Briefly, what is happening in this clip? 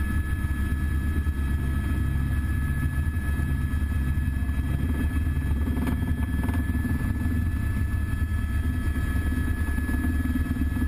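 Cabin noise of an AS350 B3 Écureuil helicopter in flight: a steady deep drone from the rotor and turboshaft engine, with a steady high whine above it.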